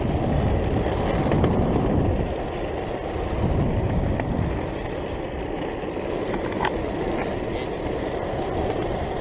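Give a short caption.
Waveboard wheels rolling over asphalt: a steady rumble, with a few light clicks.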